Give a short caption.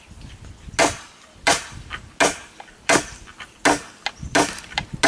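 Heavy hand-tool blows on a wooden post and log beam.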